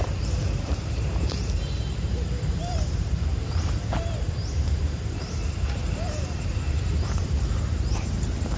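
Outdoor ambience: a steady high insect drone with short high chirps repeating every second or so, over a constant low rumble. A few faint warbling calls and a couple of sharp ticks.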